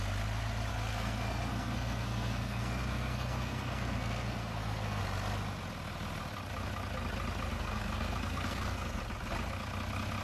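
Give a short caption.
Fiatagri 110-90 DT tractor's six-cylinder diesel engine running while the tractor moves and lifts round bales with its front loader.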